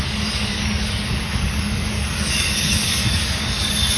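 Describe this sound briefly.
Norfolk Southern intermodal freight train's cars rolling past: a steady low rumble.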